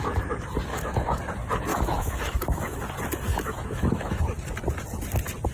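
Wet retriever puppies scrambling out of the water onto a rubber mat: scattered light taps of paws, with a few sharper knocks about three and a half and five seconds in.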